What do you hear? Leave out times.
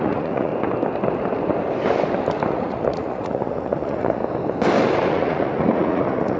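Fireworks and firecrackers going off in a dense, unbroken crackle of many bangs.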